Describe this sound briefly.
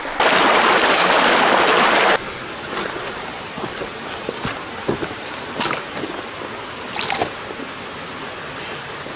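Creek water running steadily.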